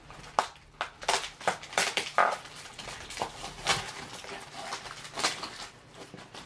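Packaging being handled during unboxing: irregular crinkling and crackling with sharp clicks and knocks, which tail off about five and a half seconds in.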